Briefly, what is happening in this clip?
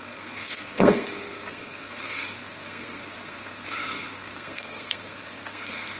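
Small metal parts of a diecast model tractor being handled and pressed together: scattered light clicks and taps.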